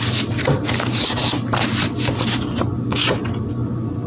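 A stack of white paper cards being shuffled and handled, with a run of crisp rustles and flicks that pause briefly near three seconds in.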